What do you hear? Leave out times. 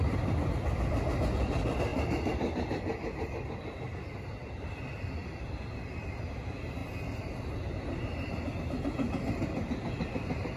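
Intermodal freight cars carrying containers and trailers rolling past on the rails.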